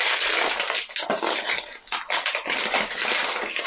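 Blind-box packaging being opened by hand: a small cardboard box being worked open and a plastic wrapper crinkling, a dense run of crackles and rustles.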